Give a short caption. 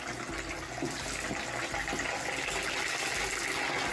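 Hot oil sizzling and crackling steadily in a skillet as fish fries, swelling louder a couple of times, with a few faint clicks of a utensil against the pan.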